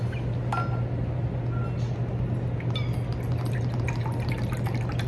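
Hydrogen peroxide poured from its bottle into a stainless steel measuring cup: a steady trickle of liquid with a few light clicks. A steady low hum runs underneath.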